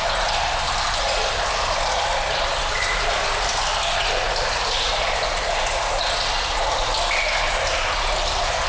Konsul-Smidt-Straße, Bremen, Germany - Echoey tunnel
Recording the echoey sounds of water in a tunnel.
Deutschland, 14 May